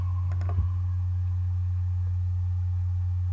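A few quick clicks of a computer mouse about half a second in, over a steady low electrical hum.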